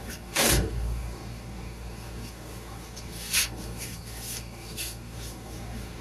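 Two loud knocks about a second apart at the start, then a steady low hum with a few faint light ticks.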